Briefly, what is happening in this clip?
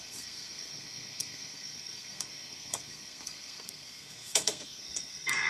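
Software-defined radio receiver audio, tuned near 441.9 MHz, heard through a laptop speaker.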